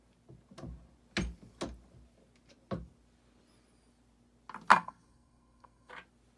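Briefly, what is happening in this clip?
Scattered clicks and knocks of hand-loading rifle cartridges: reloading tools and cartridges being handled and set down, about seven separate knocks.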